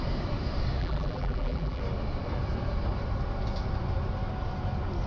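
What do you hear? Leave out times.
Yokohama Line electric commuter train running, heard from inside the car.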